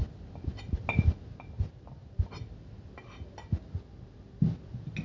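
Scattered light clinks and taps of a spoon against a plate and a small glass bowl as ground dried coriander is spooned in, with a somewhat louder clink near the end.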